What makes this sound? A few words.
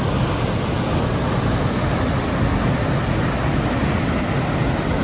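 waterfall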